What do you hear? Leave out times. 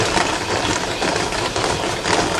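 Hand-cranked rotary mixer churning thick hung curd in a stainless steel bowl, its crank and beater clicking in a rapid, steady clatter.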